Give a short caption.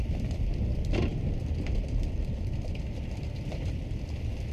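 Fishing boat's engine running steadily under a continuous rush of water spraying and splashing along the hull.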